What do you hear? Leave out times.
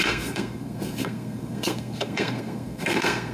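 Plastic clicks and clunks from a Fisher-Price toy cash register as its keys are pressed and wooden dowel coins drop through inside.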